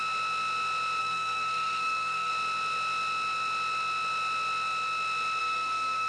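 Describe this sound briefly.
ReGenX prototype electric motor-generator running in motor mode at a steady speed of about 5,700 RPM with no load, giving a steady high-pitched whine with overtones that does not change in pitch or level.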